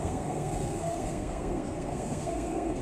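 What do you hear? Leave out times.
Subway train approaching through the tunnel and pulling into an underground station: a steady rumble of wheels on the rails, with short squealing tones from the wheels now and then.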